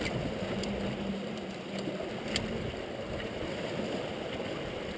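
Water rushing and churning through a rotary screw fish trap as its perforated cone turns, a steady low rumble with a few light clicks.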